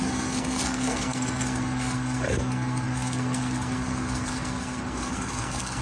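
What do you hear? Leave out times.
XL pitbull and puppies playing on grass.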